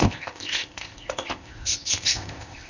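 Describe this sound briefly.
Small candy-coated chocolate buttons clicking and rattling against a red plastic ball-shaped capsule and the hands as the capsule is opened and the candies are tipped into a palm and into the half-shell.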